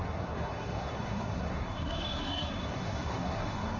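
Steady road traffic on a wet city avenue, with cars passing. About two seconds in there is a brief high-pitched squeal lasting under a second.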